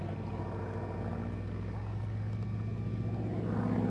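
North American AT-6 Harvard's air-cooled radial engine and two-bladed direct-drive propeller droning steadily overhead, growing louder near the end as the plane comes closer.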